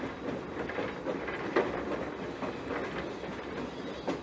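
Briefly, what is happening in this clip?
Wheels of a small 1920 steam switching locomotive rolling along the track, heard from its front pilot.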